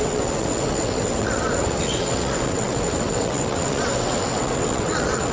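Crickets trilling steadily in a high, unbroken tone, with a few short bird chirps about a second and a half, four and five seconds in, over a steady evening ambience.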